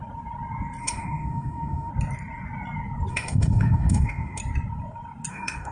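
A metal spoon clinking and scraping against glass bowls as chopped tomatoes are scraped from a small glass bowl into a larger one. There are a series of sharp clicks, with a couple of duller knocks near the middle, over a faint steady high tone.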